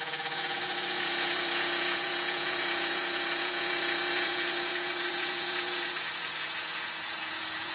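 Makita router on a Shapeoko CNC running at its lowest speed setting, its 1/8" upcut end mill cutting a line in flexible acrylic sheet: a steady high whine with chatter, as the upcut bit pulls the bowed sheet up off the bed.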